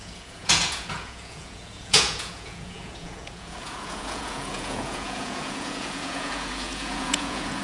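Two sharp knocks, then a model railway train running along its track, a steady whirring rumble that sets in about halfway through.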